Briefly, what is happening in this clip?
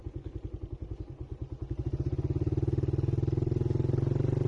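Suzuki motorcycle engine running as it is ridden.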